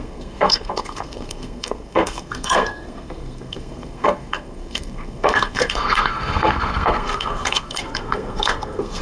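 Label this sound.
power adapter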